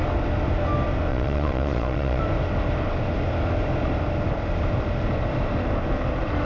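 Steady vehicle road noise with wind rushing over the microphone while riding along a highway, a constant low rumble that does not change.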